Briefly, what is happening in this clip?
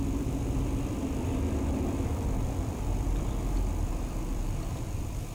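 Mercedes-Benz car's engine and tyre noise heard from inside the cabin: a steady low rumble.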